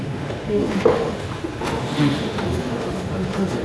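Low murmur of people talking quietly in a large chamber, with scattered clicks and knocks from desks and seats; a sharp knock about a second in is the loudest sound.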